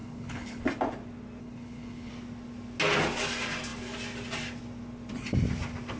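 Oven door and metal baking tray clattering as a tray of Brussels sprouts goes onto the rack under the broiler. The loudest clatter comes about three seconds in, with a duller knock near the end and a steady low hum underneath.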